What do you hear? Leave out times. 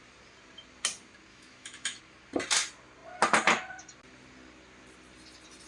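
Metal hand tools, pliers and tweezers, clicking and clinking against a circuit board: a few separate sharp clicks.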